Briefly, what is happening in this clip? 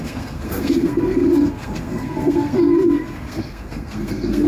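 Pomeranian pouter pigeons cooing.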